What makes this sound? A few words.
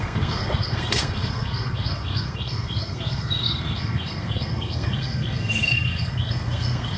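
bird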